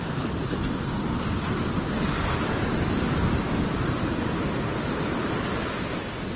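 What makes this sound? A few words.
ocean waves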